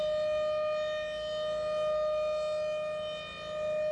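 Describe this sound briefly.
1956 Federal Sign & Signal Thunderbolt 1000 Series A1 siren, a blower-driven chopper siren, sounding a loud steady-pitched alert tone.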